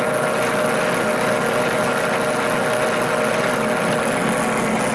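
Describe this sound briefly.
Metal lathe running steadily under power feed while the threading tool takes a six-thousandths-deep pass on a thread.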